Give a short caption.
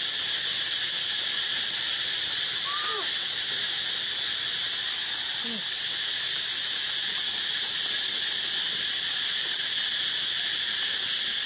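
A steady, high-pitched insect chorus drones throughout.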